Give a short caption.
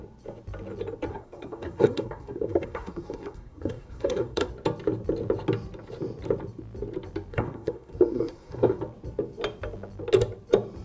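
A long Allen wrench turning the bolts that hold the fence to a chop saw base, giving a string of irregular metallic clicks as the bolts are driven in and the wrench is shifted between turns.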